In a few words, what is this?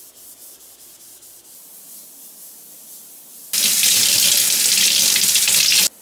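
kitchen tap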